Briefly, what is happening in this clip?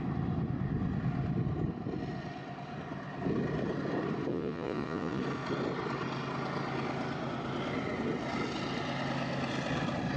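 Two diesel locomotives hauling a double-stack container train as it approaches, their engines giving a steady, throbbing drone.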